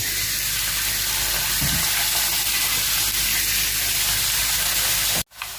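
Oil sizzling steadily in a frying pan as breaded chicken nuggets shallow-fry, a soft even hiss that cuts off abruptly near the end.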